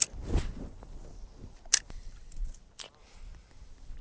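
Four sharp clicks and knocks from handling a fishing rod and spinning reel, over a low rumble of wind on the microphone.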